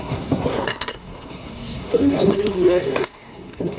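Cafe dishes and cutlery clinking, a few sharp clinks about a second in and again in the second half, over a murmur of voices.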